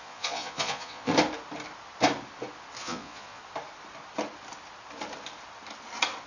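Scattered light clicks, taps and rubbing as small makeup items and their packaging are handled and set down in a drawer, with two louder knocks about one and two seconds in.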